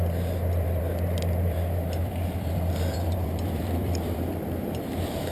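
A steady low rumble and hiss on a head-mounted camera, with a few faint metallic clicks of carabiners and quickdraws on a climber's gear.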